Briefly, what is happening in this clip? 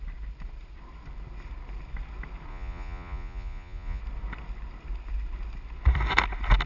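Mountain bike rolling fast over a rough dirt and rock singletrack.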